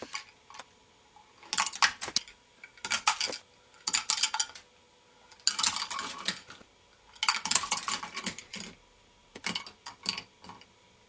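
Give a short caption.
Plastic balls clattering and rattling through a K'nex ball machine's plastic track and parts, in repeated bursts of clicking separated by short pauses, over a faint steady hum.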